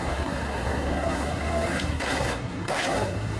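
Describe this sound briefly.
Skateboard wheels rolling on concrete with a steady rumble.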